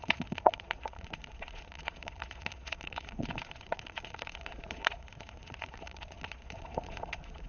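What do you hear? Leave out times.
Underwater ambience on a coral reef: a steady crackle of scattered sharp clicks.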